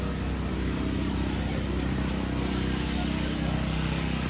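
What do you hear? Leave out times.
An engine running steadily at an unchanging pitch, under a general outdoor hubbub.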